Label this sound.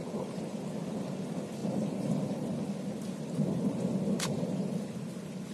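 thunder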